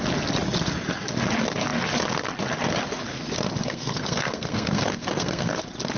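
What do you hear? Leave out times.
Mountain bike descending a rough dirt singletrack at speed: tyres crunching over dirt and loose stones, with a dense, irregular clatter of knocks and rattles from the bike.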